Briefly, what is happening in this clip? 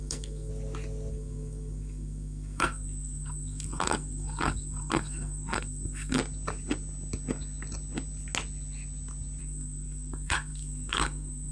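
Close-miked eating of dry white chalk-like lumps.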